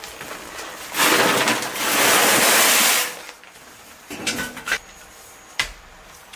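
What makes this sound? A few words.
hand tamper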